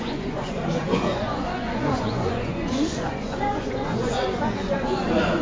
Salah e-Din St, Jerusalem - Post offive at Salah A Din st. Jerusalem
Post offive at Salah A Din st. Jerusalem.
Murmur, Arabic.
March 2019